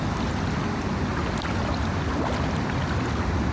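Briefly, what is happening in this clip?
Steady outdoor rush of wind on the microphone and lake water lapping at the shore.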